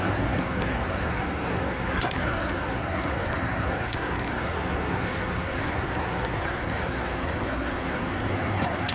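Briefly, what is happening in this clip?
Sharp metallic clicks from a butterfly knife's skeletonized steel handles and latch as it is handled and flipped open and shut.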